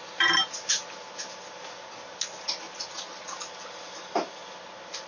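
Fly-tying scissors snipping a mallard flank feather down to size: a few scattered sharp clicks and snips, the loudest about half a second in.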